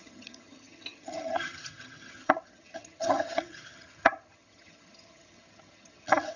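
Close-up eating sounds of soy-marinated raw salmon: short spells of wet chewing, with two sharp clicks of the fork and chopsticks against the dish.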